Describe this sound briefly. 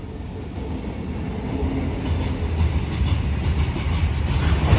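Freight train hauled by an electric locomotive.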